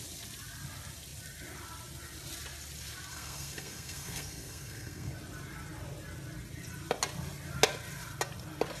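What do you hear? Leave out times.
Pork and ginger sizzling in a metal wok while a metal spatula stirs and scrapes, with sharp clacks where it strikes the pan.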